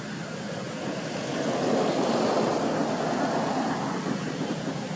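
A passing motor vehicle: its noise grows louder about two seconds in and fades again near the end, over a steady low hum.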